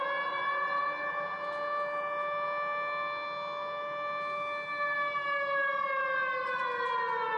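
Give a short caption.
Civil-defence warning siren wailing from the city's street loudspeakers, sounded as a test of the public warning system.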